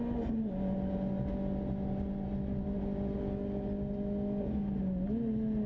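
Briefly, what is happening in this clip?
Renault Clio RS engine running steadily under way, heard inside the car's cabin over a bed of road and tyre noise.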